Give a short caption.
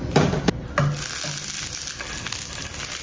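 Metal tongs clinking and knocking against a steamer and plate.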